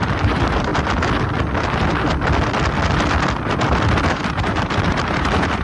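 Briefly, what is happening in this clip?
Heavy wind buffeting the microphone aboard a Ribeye 811 rigid inflatable boat running fast, with the boat's engine and water noise underneath.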